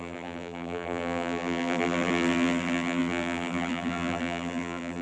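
Indian Railways WAG-9 electric locomotive running past close by: its running noise swells to a peak about halfway through as it passes, then fades as it moves away.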